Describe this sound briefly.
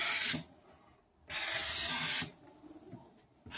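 Felt-tip marker drawing lines on paper.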